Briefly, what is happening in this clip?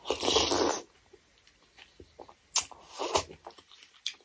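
Close-up eating sounds: a spoonful of vegetable thukpa noodle soup being slurped and chewed, the noodles undercooked and crunchy.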